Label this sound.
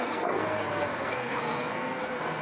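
drainage plough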